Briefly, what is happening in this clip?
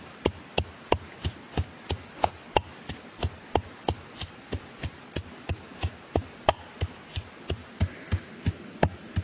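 Pestle pounding red chillies in a wooden mortar.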